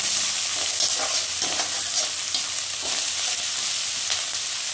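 Chopped onions sizzling in hot oil in a steel kadhai, stirred with a perforated steel skimmer that scrapes and clicks against the pan every so often.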